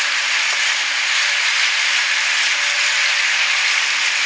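Steady rushing noise on board a passenger ferry under way, with a faint steady engine hum beneath it.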